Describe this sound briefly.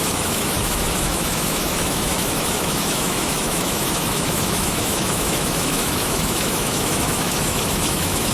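Heavy rain pattering steadily on a tin roof.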